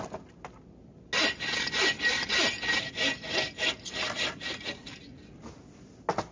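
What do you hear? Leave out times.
Folding bow saw cutting through dead, fallen oak limbs.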